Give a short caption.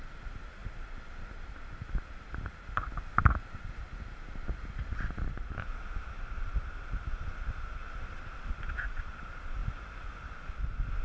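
Steady rushing hiss of swollen whitewater rapids.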